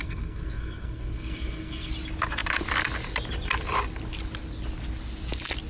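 Scattered sharp clicks and knocks, mostly from about two and a half seconds in, as a bucket of live scallops is lifted by its handle and carried, over a steady low rumble.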